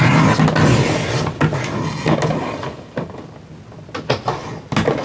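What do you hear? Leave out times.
Card stock being handled and trimmed.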